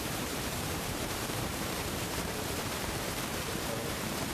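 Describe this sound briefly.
Loud, steady static hiss spread evenly from low to very high pitch, with no change in level.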